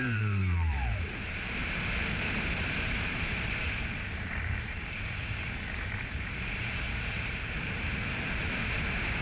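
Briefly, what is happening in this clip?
Electric motor and propeller of a Super Sky Surfer RC plane winding down as the throttle is cut.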